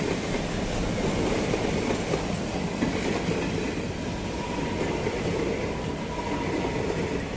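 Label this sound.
diesel train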